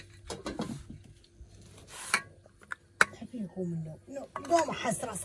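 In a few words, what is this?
scraping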